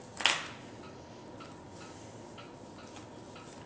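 A sharp click about half a second in, then a few faint ticks: sleeved trading cards being handled and laid down on a playmat.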